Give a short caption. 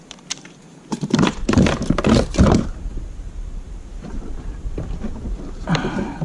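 Knocks, scrapes and rustling of a small piraputanga being held down and unhooked on a kayak's plastic deck.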